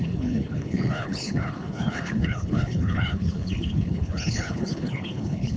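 A group of pied stilts calling: many short nasal yapping notes, each rising then falling in pitch, overlapping several times a second, over a steady low rumble.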